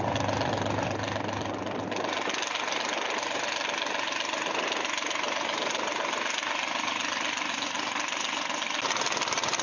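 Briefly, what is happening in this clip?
Mega mud trucks' engines running, in several clips joined by abrupt cuts.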